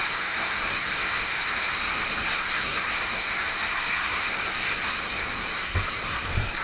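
River water rushing steadily over rapids, a constant hiss. From about five and a half seconds in, irregular low bumps on the microphone sound under it.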